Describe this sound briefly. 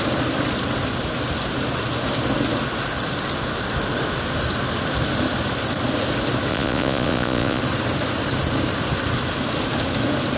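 Heavy rain pouring steadily onto pavement and puddles, a dense, even hiss of falling water.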